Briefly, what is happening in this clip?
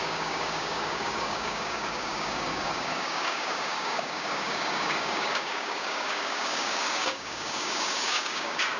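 Diesel engine of a 1959 Menck M60 cable excavator running under load, its tone shifting as the winches work the clamshell grab.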